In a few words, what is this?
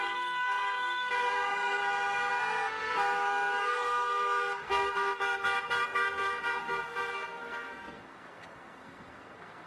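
car horn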